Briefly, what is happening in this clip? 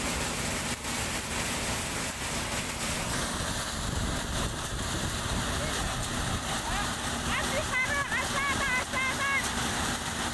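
Stationary chickpea threshing machine running at work as plants are fed in: a loud, steady mechanical noise that doesn't let up.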